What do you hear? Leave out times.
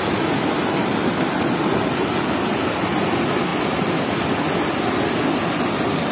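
Flooded river water rushing over a weir and churning through the rapids below it.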